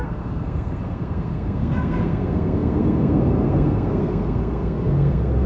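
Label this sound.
bus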